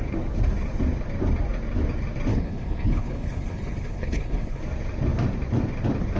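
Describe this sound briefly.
Sharp metal clicks and scrapes of pliers working along the edge of a car radiator where the plastic tank meets the core.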